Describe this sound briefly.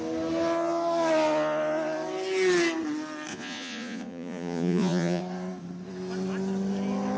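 High-performance engines of superbikes and sports cars revving and accelerating hard through the gears, the pitch climbing in repeated rising sweeps and dropping back at each gear change.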